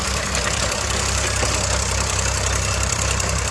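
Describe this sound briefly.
Diesel engine of a Mauldin 1500 asphalt paver running steadily while the crawler-tracked paver drives about.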